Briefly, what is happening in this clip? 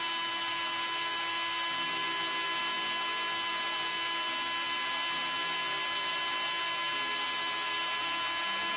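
Electric nail drill with a sanding bit running at a steady high-pitched whine.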